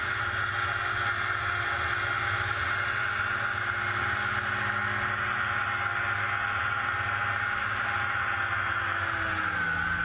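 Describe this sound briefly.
Small hovercraft's engine and propeller fan running steadily under power, with a strong rushing fan noise over the engine note.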